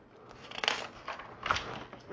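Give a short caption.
Plastic LEGO bricks and plates clicking and rattling as they are handled and pressed onto the model: an irregular run of small sharp clicks, with several busier bursts of clicking.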